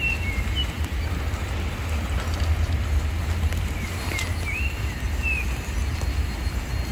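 Steady low rumble of wind on the microphone, with short whistled chirps of a bird near the start and again about halfway through, and a single sharp click about four seconds in.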